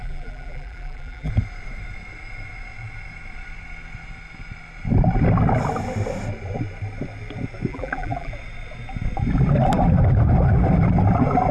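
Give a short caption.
Scuba diver breathing underwater through a regulator.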